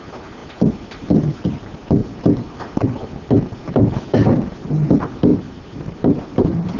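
Short clicks and taps, irregular, about one or two a second, from writing by hand on screen with a pen tool.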